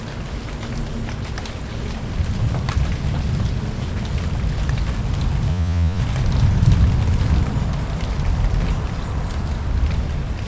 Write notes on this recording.
daybreak around 5 AM on World Listening Day 2014, Roland R-9, electret stereo omnis, out an upstairs window onto back gardens in S London